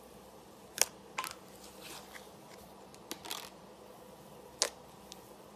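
Cloud slime being poked and stretched by fingers, giving about half a dozen sharp little pops and crackles, the loudest about half a second in and near the end.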